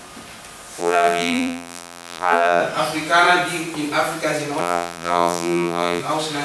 VHS, Hamm, Germany - Nelli's welcome speech...
These recordings were made during the "Empowerment Day" of Yes-Afrika e.V. in Hamm, Germany.